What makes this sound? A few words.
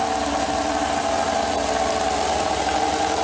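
motorcycle engine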